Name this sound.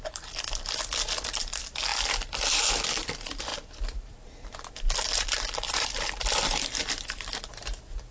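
card pack wrapper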